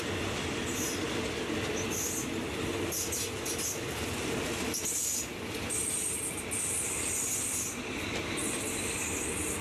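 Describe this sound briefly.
Passenger carriages of a train rolling slowly past close by, the wheels running steadily on the rails.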